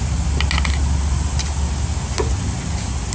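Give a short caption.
Scattered small clicks and taps of a screwdriver on the screws and plastic housing of a GFCI plug as it is assembled onto a power cord.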